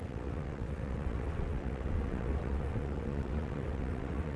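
Steady low rumble of the erupting Fagradalsfjall volcano, swelling slightly midway, with no distinct bangs.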